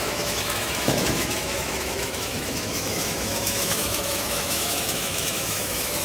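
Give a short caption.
Hand-held sparklers fizzing and crackling steadily.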